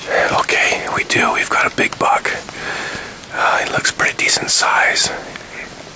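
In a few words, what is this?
whispering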